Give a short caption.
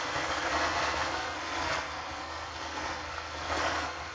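Ocean waves breaking on a shore.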